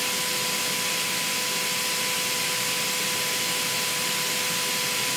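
Robotic paint booth spraying a car body: a steady loud hiss of the spray atomizers and booth air, with a steady tone over it. Near the end it cuts off abruptly to a quieter factory hum.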